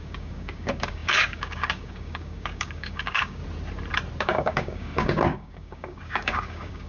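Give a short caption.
Lock&Lock plastic lunch containers being closed and handled on a countertop: lids pressed shut and locking clips snapped down, giving a scattered run of sharp clicks and knocks over a steady low hum.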